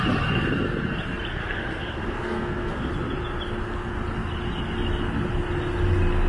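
Outdoor background noise with a steady low rumble that grows louder about five and a half seconds in.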